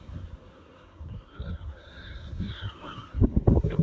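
Strong wind gusting over the microphone, with the loudest buffeting near the end. Behind it is a faint high whoosh that slowly rises and falls in pitch, from a Windrider Bee RC glider dynamic soaring past at speed.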